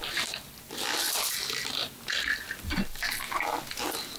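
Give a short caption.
Close-miked eating sounds.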